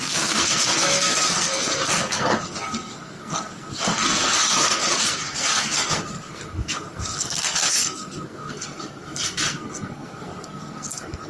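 Rustling and crinkling of gauze dressing material handled by gloved hands: two longer stretches, then shorter scattered rustles and clicks.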